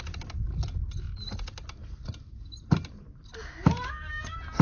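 Sailboat sheet winch ratcheting as its handle is cranked: a run of quick clicks, with louder clacks about once a second from the middle on. A drawn-out child's voice glides up and down in the second half.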